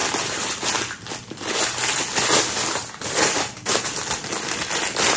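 Plastic packaging crinkling and rustling in the hands, with irregular crackles throughout, as a newly delivered item is unwrapped and handled.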